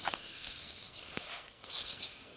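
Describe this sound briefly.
A chalkboard eraser rubbing chalk off a blackboard in repeated hissing strokes, with a few light knocks.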